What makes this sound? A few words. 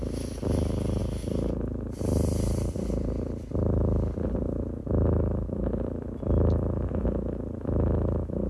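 cat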